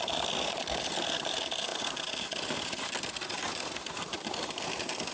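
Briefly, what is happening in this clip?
A sled sliding down a packed-snow track.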